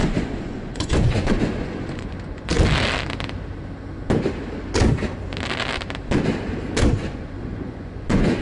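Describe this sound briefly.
Aerial fireworks display: shells bursting in a quick, irregular series of sharp bangs, about a dozen in all, some coming in close pairs. Between the bangs come a couple of longer hissing, crackling bursts.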